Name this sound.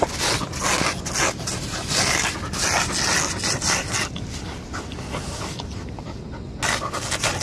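dog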